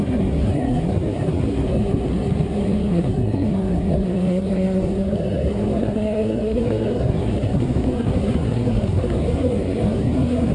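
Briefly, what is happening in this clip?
Sport motorcycle engine at track speed under a dense rush of wind and road noise.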